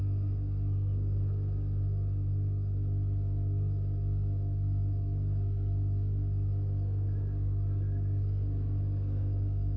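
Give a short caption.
Processed field recording of a refrigerator's hum: a loud, steady drone, strongest in the low hum, with several steady higher tones above it.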